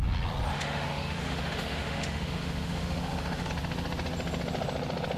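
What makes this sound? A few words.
ambient noise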